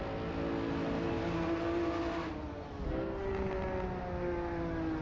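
Sports car engine running at speed, its pitch sliding slowly down, breaking off about halfway and then starting higher to slide down again.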